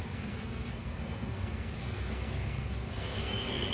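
A steady low mechanical rumble. A faint high whine joins about two and a half seconds in.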